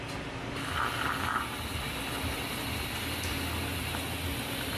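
Whipped-cream siphon dispensing cream onto a drink, with a few short spurts about a second in, over a steady low machine hum.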